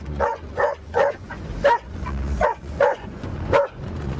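A dog barking repeatedly, about nine loud, short barks at an uneven pace of roughly two a second. The car's engine and road noise run low underneath.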